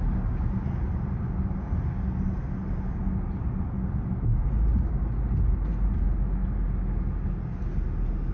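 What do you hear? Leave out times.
A car being driven slowly, heard from inside the cabin: a steady low engine and road rumble.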